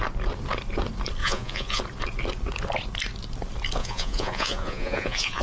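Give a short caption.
Close-miked eating: continuous biting and chewing, full of small crunches and mouth clicks.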